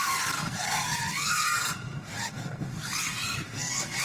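A 5-inch FPV racing quadcopter on a 6S battery flying laps, its brushless motors and props whining. The pitch swoops up and down with every throttle change, in a quick run of short rising-and-falling arcs near the end.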